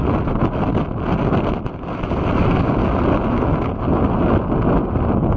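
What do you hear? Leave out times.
Strong onshore wind buffeting the microphone in gusts, over the rush of heavy breaking surf.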